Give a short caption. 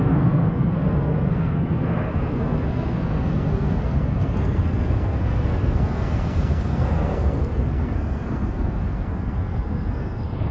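Street traffic: motor vehicle engines running and passing.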